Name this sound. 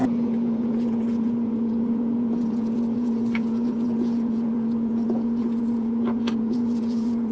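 machine hum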